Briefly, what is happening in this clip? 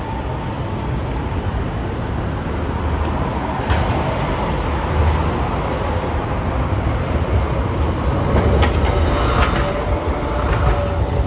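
Hiroshima street trams and traffic running past a tram stop.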